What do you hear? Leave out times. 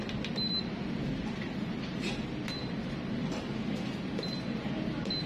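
Short high beeps from the control panel of a Canon imageRUNNER Advance 4235 copier as its touchscreen and keypad buttons are pressed, with sharp button clicks.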